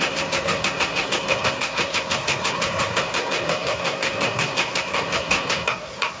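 Hydraulic pump of a guided-bend tester running with an even pulse, about six a second, while the ram works the bent weld coupon. It stops about six seconds in, followed by a few sharp clicks.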